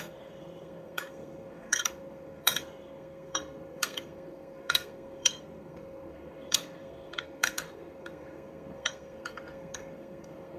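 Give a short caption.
Steel spoon clinking against a glass bowl while a potato ball is turned in batter slurry: a couple of dozen light, sharp clinks at irregular spacing. A faint steady hum runs underneath.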